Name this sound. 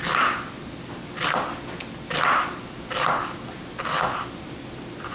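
knife chopping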